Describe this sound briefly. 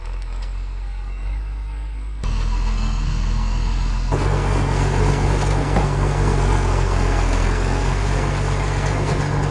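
Fiatagri 160-90 DT tractor's turbocharged 8.1-litre six-cylinder diesel engine working under load as it pulls a four-furrow plough through clay.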